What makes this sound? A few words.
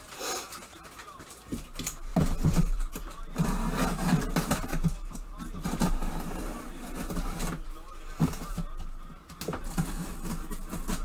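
plastic wrap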